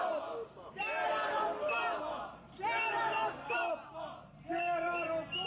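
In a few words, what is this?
crowd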